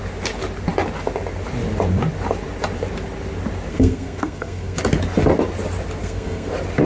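Cardboard box inserts and a plastic-wrapped packet being handled and shifted inside a shipping box: scattered taps, knocks and rustles, with two sharper knocks about three and a half seconds in and near the end.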